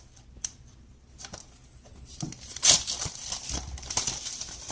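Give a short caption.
Plastic shrink-wrap being torn and peeled off a Blu-ray case, crinkling and crackling.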